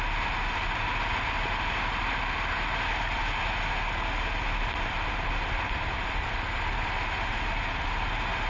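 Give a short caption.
Yamaha TT600RE single-cylinder dual-sport motorcycle riding steadily along a gravel road, its engine, tyres and the wind blended into a steady noise.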